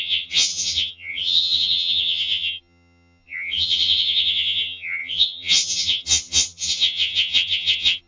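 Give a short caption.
Olive-winged bulbul (kapas tembak) singing.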